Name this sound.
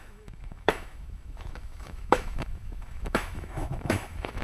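knocks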